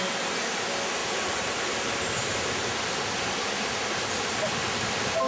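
Steady rush of a waterfall's falling water. Near the end a man's voice starts singing over it.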